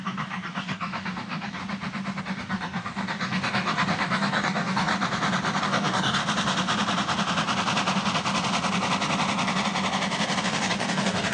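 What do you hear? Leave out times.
4-8-0 steam locomotive T251 working toward and past the listener, its rapid, even exhaust beats growing steadily louder.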